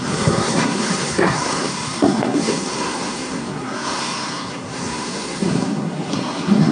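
Show-jumping horse cantering over fences on an arena's sand footing: soft hoof thuds and breathy puffs, with two sharp knocks about one and two seconds in.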